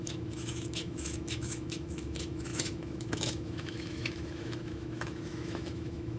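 Scissors snipping through a rhinestone sheet, a run of small crisp clicks and crinkles, with a couple of sharper clicks between two and three seconds in; then the sheet rustling as it is handled. A steady low hum underneath.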